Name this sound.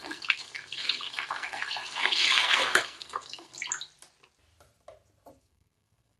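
pouring water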